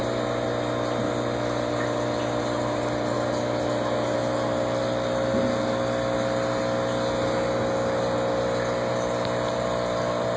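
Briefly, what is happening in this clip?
Aquarium filter pump running steadily: a constant motor hum with the wash of moving water over it.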